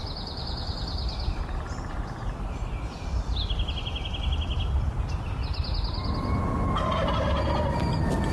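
Great horned owlets giving raspy begging calls: three rasps of about a second each, made of rapid pulses, at two different pitches in turn. A faint steady tone comes in near the end.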